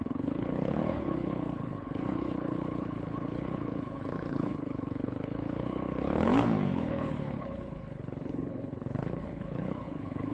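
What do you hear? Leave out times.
Dirt bike engines running steadily at trail speed, heard from the camera rider's own motorcycle.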